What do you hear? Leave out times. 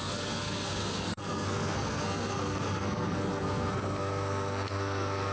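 Engine-driven inflator fan running steadily with a low hum and a loud rush of air as it blows into a hot air balloon envelope during inflation.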